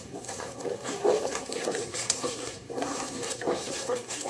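Wooden spatula stirring and scraping thick tomato-onion masala around an aluminium pressure cooker, in quick irregular strokes with clicks against the pot.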